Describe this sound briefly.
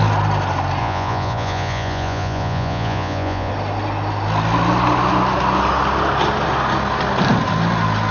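Small tractor engine running under load while pulling a rotary cutter through tall grass.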